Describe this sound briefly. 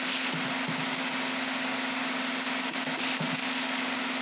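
Computer keyboard keys clicking a few at a time as a password is typed, over a steady microphone hiss and a low hum.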